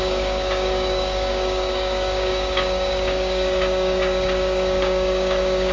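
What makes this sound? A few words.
hydraulic pump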